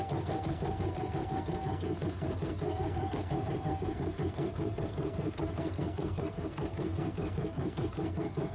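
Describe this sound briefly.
CNY E900 portable embroidery machine stitching with its covers off: a rapid, even mechanical clatter with a whine underneath. The technician traces the noise to the presser foot mechanism.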